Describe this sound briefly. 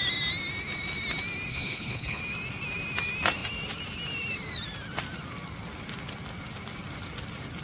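Tea kettle whistling with a wavering, slowly rising pitch.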